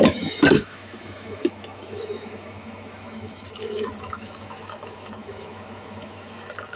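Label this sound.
coffee carafe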